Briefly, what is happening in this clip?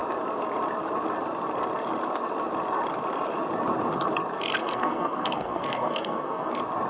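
Steady rolling and wind noise from riding along a paved street.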